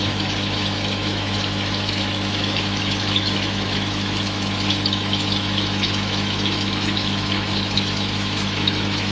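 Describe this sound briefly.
Reef aquarium's water pump humming steadily under a constant rush of trickling water from the tank's circulation.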